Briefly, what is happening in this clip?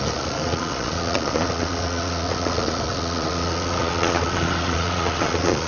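Langen Model B1 continuous-motion cartoner running at production speed: a steady mechanical hum with a constant low drone and a few held tones, overlaid with a continual patter of small clicks and clacks from the chain conveyor and carton handling.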